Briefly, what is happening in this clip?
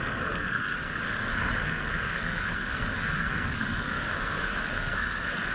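Zip-wire trolley pulleys running fast along the steel cable: a steady high whine under rushing wind on the rider's camera.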